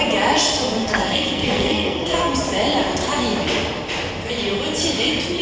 Soundscapes > Indoors
Recorded in Geneva Airport by phone, recording captures the atmosphere of interior soundscape and overhead announcements echo softly against the concourse.
ambient, terminal, sound, public, airport, travel, field, Geneva, indoors, background, announcements, space, noise, recording, airplane